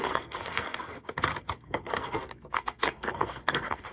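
Scissors cutting through a sheet of white paper: a run of uneven snips with the paper rustling as it is turned.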